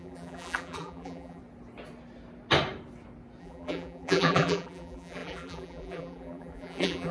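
Metal clanks and knocks from a multi-station home gym machine being handled and adjusted: one sharp knock about two and a half seconds in, a cluster of knocks a second later, and another near the end, over a faint steady hum.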